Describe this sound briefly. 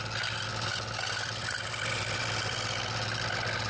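Scroll saw running, its fine number 3 blade cutting small interior letter openings in thin walnut: a steady hum with a light rasping from the blade in the wood.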